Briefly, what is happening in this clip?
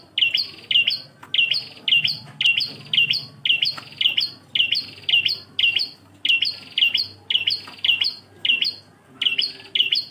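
A single prenjak klawu calling.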